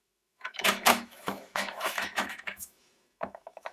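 Paper trimmer's scoring blade drawn along its rail to score a strip of cardstock: a scraping, rattling slide starting about half a second in and lasting about two seconds, followed by a few light clicks near the end.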